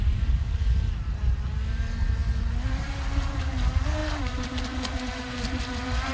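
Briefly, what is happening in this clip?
Electric whine of a radio-controlled jet boat's 600-watt water-cooled brushless inrunner motor.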